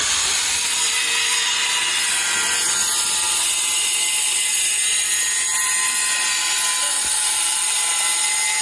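A handheld angle grinder starts up suddenly and runs at a steady high whine, cutting a ceramic floor tile.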